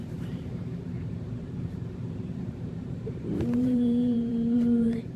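A kitten purring close to the microphone: a steady, rough low rumble. About three and a half seconds in, a voice-like note is held at one steady pitch for about a second and a half, louder than the purring.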